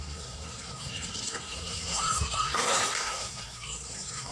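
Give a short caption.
A hooked fish splashing and thrashing at the surface of a pond as it is played on the rod, in several separate splashes.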